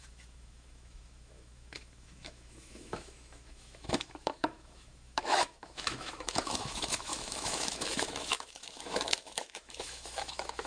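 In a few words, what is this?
packaging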